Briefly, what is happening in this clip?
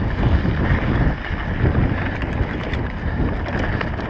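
Wind buffeting the microphone over the rumble of a mountain bike's tyres rolling on a loose, rocky dirt track, with many small clicks and rattles from stones and the bike.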